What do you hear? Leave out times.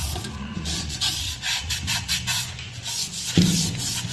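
Cloth rag rubbing over the refinished steel of an AK-47's receiver, barrel and magazine in quick repeated wiping strokes.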